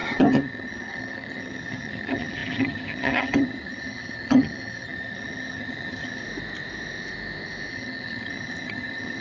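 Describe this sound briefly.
Steady night chorus of frogs and insects.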